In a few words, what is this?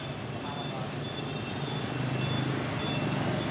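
traffic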